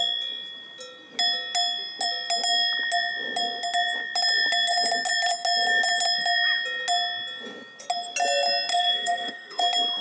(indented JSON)
{
  "title": "tondatei.de: kuhglocke und mampfen auf dem petite ballon, vogesen",
  "date": "2010-06-06 11:45:00",
  "description": "kuhglocke, gras, berg",
  "latitude": "47.98",
  "longitude": "7.13",
  "timezone": "Europe/Berlin"
}